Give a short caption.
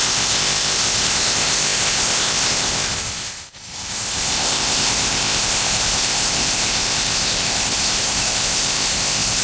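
CNC plasma cutter torch cutting through steel plate: a loud, steady hiss of the arc and air jet.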